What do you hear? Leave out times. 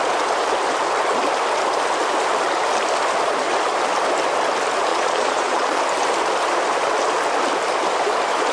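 River water rushing steadily over shallow riffles.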